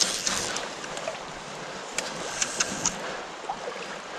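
Shallow stream water running and lapping around the wading angler, with a few brief sharp ticks near the start and again about two to three seconds in.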